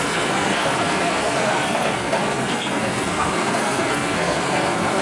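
Kobelco crawler excavator travelling on its steel tracks: a steady, dense clatter of track links and rollers.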